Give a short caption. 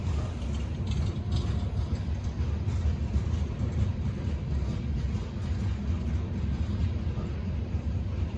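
Loaded coal cars of a freight train rolling past: a steady low rumble of steel wheels on rail.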